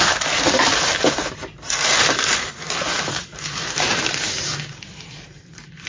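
Plastic wrapping bag crinkling and rustling as the wrapped doll is handled and turned over in its box, busy for about five seconds and then much quieter.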